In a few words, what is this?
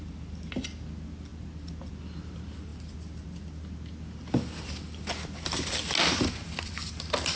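wrapping paper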